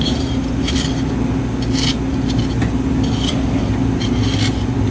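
Steady low electrical hum from a powered-up Leslie 147 tube amplifier on its variac, with a few faint scratchy handling ticks about once a second.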